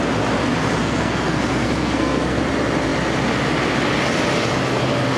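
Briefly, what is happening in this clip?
JCB JS220 hydraulic excavator's diesel engine running steadily as the machine digs.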